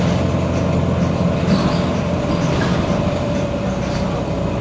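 Heuliez GX 327 city bus's diesel engine running steadily, with a thin steady whine above the engine note.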